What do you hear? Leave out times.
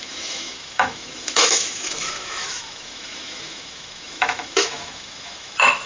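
Metal ladle clinking and scraping against a plastic measuring jug and a glass jar as thick pepper purée is spooned into the jar: irregular sharp clinks, a few with a short ring, and a couple of longer scrapes.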